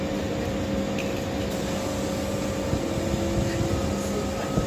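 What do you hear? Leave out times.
Steady hum and low rumble of trains standing in a railway station, with several constant tones like running ventilation or auxiliary equipment.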